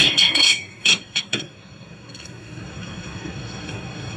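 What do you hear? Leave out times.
Metal pots and utensils clinking and knocking over a steady low hiss.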